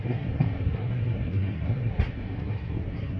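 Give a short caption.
A passenger train running at speed, heard from an open coach window: a steady rumble of wheels and rushing air.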